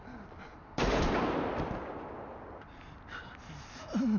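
A single loud gunshot in a TV drama's soundtrack, about half a second in, with its echo dying away over about two seconds.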